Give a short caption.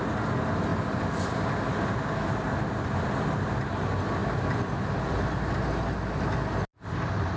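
Sugarcane truck's engine running steadily with loud road and rattle noise, heard from inside the cab.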